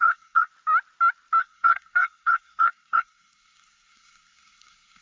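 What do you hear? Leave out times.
Wild turkey calling.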